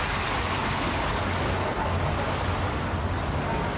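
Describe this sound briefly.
Ocean surf washing over a rocky shore as a steady wash, with wind rumbling on the microphone.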